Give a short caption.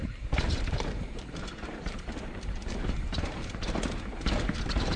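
Canyon Torque mountain bike descending a rough dirt trail at speed: wind rumbling over the microphone, tyres running over dirt and stones, and the chain and frame rattling and clicking over bumps.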